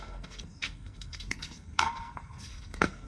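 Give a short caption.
Pickleball paddles striking a plastic pickleball during a rally.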